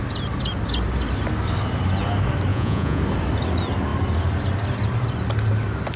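Birds chirping in short, high calls over a steady low rumble, with a couple of sharp clicks near the end.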